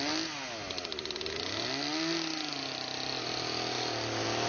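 Gas chainsaw engine whose pitch rises and falls a few times, then holds steady as the bar works down the centre of a birch log, ripping it in half for bowl blanks.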